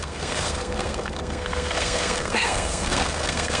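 Steady low wind rumble on the microphone, with faint rustling and handling of a woven plastic bag holding a catfish.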